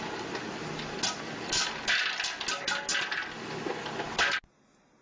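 Popcorn kernels popping in an electric popcorn popper with a clear dome lid: a steady hiss from the machine with about ten sharp pops, coming thicker from about a second in. Near the end the sound cuts off abruptly to a steady, quieter hiss.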